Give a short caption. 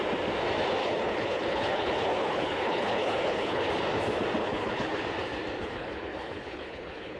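Container freight train passing at speed.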